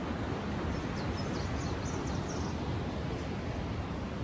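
Steady rushing outdoor noise, with a few faint, high bird chirps about one to two and a half seconds in.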